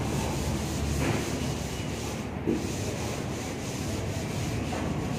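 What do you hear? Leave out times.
Chalkboard being wiped with a duster: faint, steady rubbing of the eraser across the board as chalk writing is cleared.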